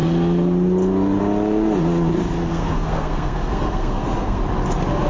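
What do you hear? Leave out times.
BMW F80 M3's S55 twin-turbo straight-six driven hard, heard from inside the cabin. The engine note climbs in pitch under acceleration and drops sharply at each gear change, several times over.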